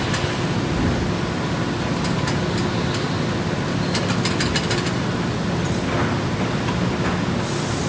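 Perfecta BASA pile-handling machine running steadily with a low hum. A quick run of mechanical clicks comes about four seconds in, and near the end a loud hiss of compressed air starts suddenly.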